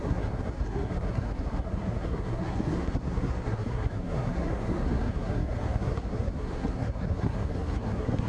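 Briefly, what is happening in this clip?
Bass boat running across the lake on its outboard motor: a steady, loud rush of wind over the microphone mixed with the engine and water noise.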